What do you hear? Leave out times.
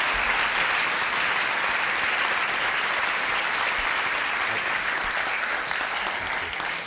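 A large audience applauding steadily.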